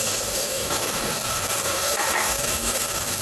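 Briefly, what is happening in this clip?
Beef keema sizzling steadily in hot oil in a clay handi as lukewarm water is added.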